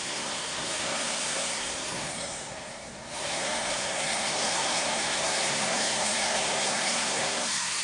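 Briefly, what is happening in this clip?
High-pressure water drain-jetting machine running steadily as its jet hose is fed down a floor drain to clear a blockage.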